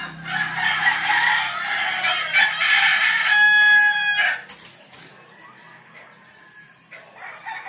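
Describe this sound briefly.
Roosters crowing in three bouts.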